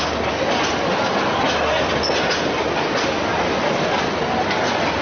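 Wheels of a moving train running over the rails, heard from on board: a steady rumble and rush with sharp clicks at uneven spacing from rail joints and points.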